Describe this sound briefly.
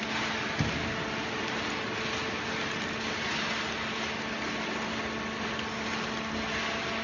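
Automatic horizontal paper and cardboard baler running.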